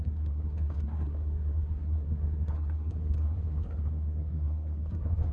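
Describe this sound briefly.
Honda Brio's small four-cylinder petrol engine running steadily under load in a low gear up a steep climb, with road and tyre noise.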